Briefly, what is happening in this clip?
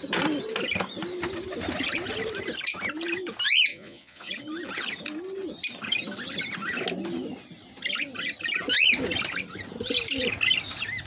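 Budgerigars, a cockatiel and a lovebird kept together in a cage, chattering and chirping continually in sharp high calls over a lower warbling, with short flutters and clicks in between.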